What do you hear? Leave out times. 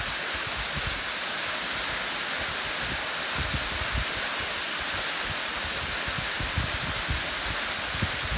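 Waterfall pouring down a rock face into a shallow pool: a steady, even rush of falling water, with irregular low rumbles of wind buffeting the microphone.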